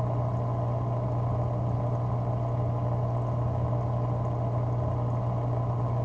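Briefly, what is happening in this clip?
Aquarium equipment running: a steady low hum with a constant sound of moving, bubbling water, as from a tank's pump and filter.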